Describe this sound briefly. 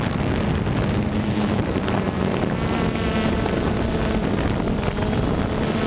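Motor and rotors of a radio-controlled aircraft, heard from its onboard camera. It runs steadily with a wavering pitch as it hovers and comes down to land, with wind on the microphone.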